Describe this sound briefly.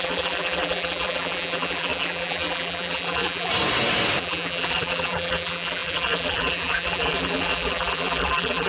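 Lionel model trains running on their track: a steady whir of electric motors and rolling wheels.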